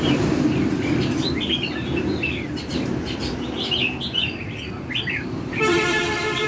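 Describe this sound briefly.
Caged red-whiskered bulbuls chirping and calling in quick short phrases, over a steady low rumble.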